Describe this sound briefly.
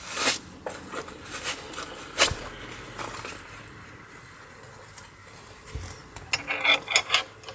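Cast-iron pot and lid being handled: a string of metal clanks, clinks and knocks.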